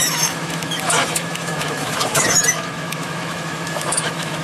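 New Holland tractor engine running at low speed, heard from inside the cab, with a few short squeaks and creaks near the start, about a second in and around two and a half seconds in.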